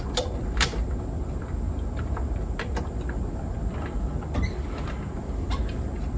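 Scattered light clicks and taps of a part being handled and fitted onto a cassette deck's tape transport mechanism, the sharpest about half a second in, over a low steady background hum.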